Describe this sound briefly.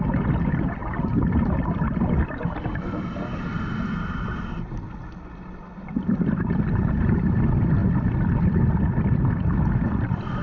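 Scuba regulator breathing underwater.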